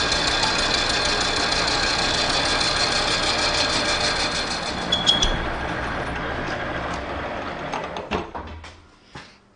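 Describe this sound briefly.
Lathe running while a turning cut takes down a shaft built up with bronze-nickel Eutalloy spray weld.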